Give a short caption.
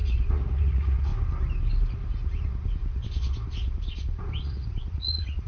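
Canaries giving short chirps and call notes, scattered throughout, over a steady low rumble.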